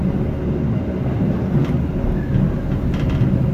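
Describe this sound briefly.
Train running along the track, heard from the rear of the train: a steady low rumble with a few sharp clicks from the wheels.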